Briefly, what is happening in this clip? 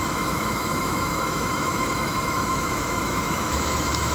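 Water in a pot on a propane camp-stove burner coming to a rolling boil: a steady bubbling noise with a steady tone running under it.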